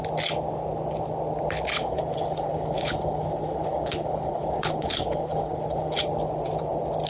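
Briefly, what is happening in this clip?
Small coloured pieces being pressed and popped out of the cells of a plastic mould tray.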